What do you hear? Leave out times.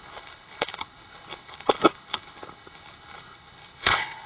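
Ten shots from a Daystate Red Wolf .22 PCP air rifle firing slugs. There is one shot.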